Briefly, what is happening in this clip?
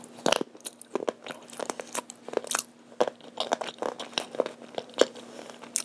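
Close-up crunching and chewing of hard baked-clay pieces: many sharp, irregular cracks as the pieces break between the teeth, over a faint steady low hum.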